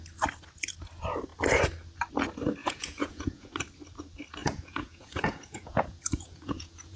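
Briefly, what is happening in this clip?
Close-miked mukbang eating: wet chewing with many small crunchy bites.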